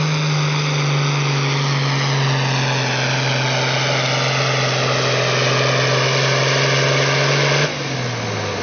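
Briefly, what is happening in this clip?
Turbocharged diesel pulling tractor at full throttle under load.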